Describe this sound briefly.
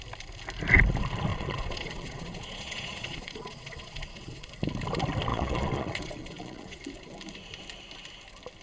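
Scuba regulator breathing heard underwater.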